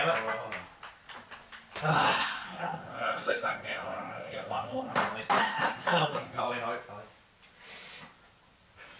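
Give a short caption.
Ping-pong balls bouncing off a beer-pong table and plastic cups: a series of sharp clicks.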